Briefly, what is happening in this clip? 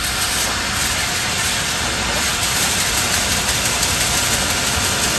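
Steady hiss of food sizzling at a street-food stall.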